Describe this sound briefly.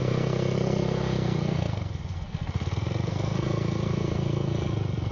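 Honda Monkey's single-cylinder engine pulling away under throttle.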